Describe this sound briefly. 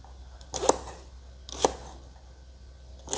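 Kitchen knife chopping yardlong beans on a wooden chopping board.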